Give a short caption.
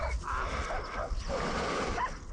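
A Labrador retriever sniffing and panting in short, irregular bursts while working a scent.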